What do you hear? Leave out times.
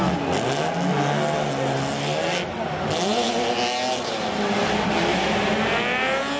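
Drift car's engine revving up and down hard while its rear tyres squeal and skid through a sustained drift.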